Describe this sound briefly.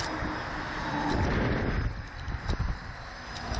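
Air rushing over a ride-mounted camera's microphone as a reverse-bungee slingshot ride capsule bounces and swings.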